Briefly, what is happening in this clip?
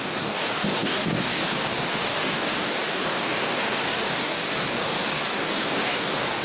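Steady rushing of a waterfall's falling water.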